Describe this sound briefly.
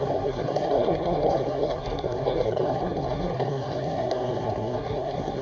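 Steady engine and road noise of a car driving on a rain-soaked road, heard from inside the cabin, with tyres running through surface water.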